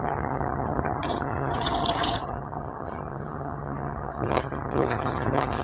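An orange being pulled apart by hand, the peel and pith tearing with a hissing rip about one and a half seconds in. Near the end come short wet clicks of juicy orange segments being bitten and chewed.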